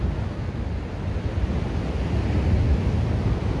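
Sea surf washing steadily onto a sandy beach, with wind buffeting the microphone in a low, gusty rumble.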